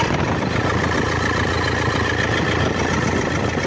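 Toyota Hilux diesel engine idling steadily, heard close up in the engine bay, with a faint steady high whine running through it.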